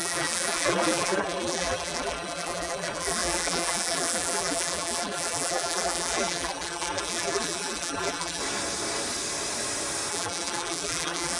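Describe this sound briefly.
Gas torch flame hissing steadily as it heats a steel crank web for a shrink fit.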